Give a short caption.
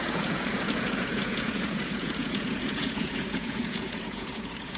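N scale model trains running on the track.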